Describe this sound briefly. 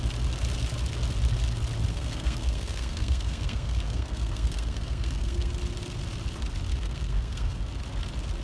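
Rain falling on a car's windshield and roof, heard from inside the cabin while driving, with many small drop ticks over the steady low rumble of the engine and tyres on wet road.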